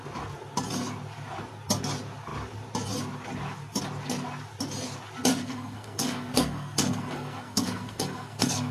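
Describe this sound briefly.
Peanuts sizzling as they fry in ghee in an aluminium kadhai. A metal wire skimmer stirs them, clicking and scraping against the pan many times.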